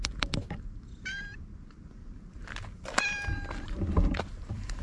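Cat meowing twice, a short high meow about a second in and a longer one about three seconds in, with scattered clicks and a few low thumps.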